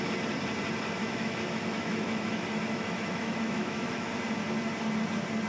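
Metal lathe running steadily while its tool takes a facing cut across a spinning metal gear blank, a steady machining hum with the motor and gearing tones under it.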